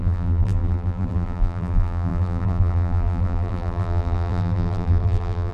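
Tram running along the track: a steady low rumble, with a single click about half a second in and a faint high whine in the middle.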